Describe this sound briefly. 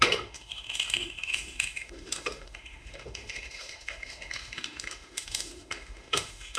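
A thin wooden stick scraping and tapping in the hollows of a paniyaram pan as the paniyaram balls are flipped over one by one.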